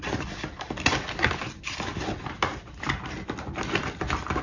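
Paper banknotes and a glossy plastic cash envelope crinkling faintly as a stack of bills is handled and slid into the envelope in a budget binder, with scattered small rustles and ticks.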